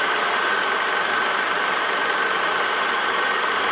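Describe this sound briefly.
Steady running noise of an 8mm film projector: an even hiss with a constant high whine that does not change at all.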